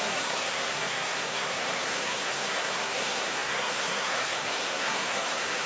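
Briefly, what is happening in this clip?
Floodwater of a swollen river rushing and churning around concrete bridge piers: a steady, unbroken rush of fast whitewater.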